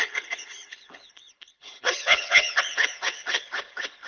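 Pet budgerigar chattering: fast runs of short, high chirps and warbles in two dense bursts, the second beginning about two seconds in, thinning out near the end.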